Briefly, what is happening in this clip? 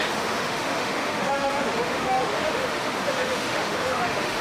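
Steady rushing of a flowing river's current, an even noise with no rise or fall.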